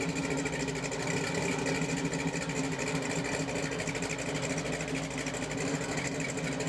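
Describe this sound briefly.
Custom car's engine idling steadily and evenly, with a rapid machine-like beat.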